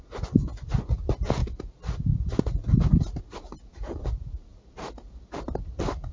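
Hiking boots crunching and scuffing in soft snow, footsteps at an irregular pace of a few to the second, with a low rumble strongest about three seconds in.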